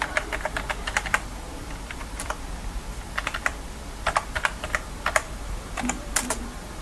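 Typing on a computer keyboard: irregular keystroke clicks in short runs with brief pauses, as a password is entered.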